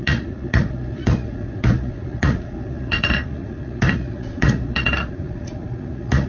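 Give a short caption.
Hand hammer striking a hot steel bar on a steel anvil, forging the curled handle eye of a hot punch.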